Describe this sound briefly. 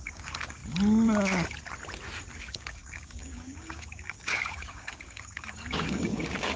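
An animal calling several times with short pitched calls, over fish splashing and churning at the water surface as they feed on pellets.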